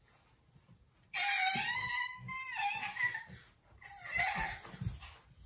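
A baby squealing at a high pitch, twice. The first squeal starts about a second in and lasts about a second and a half, falling away at its end. A second, shorter squeal follows near the end.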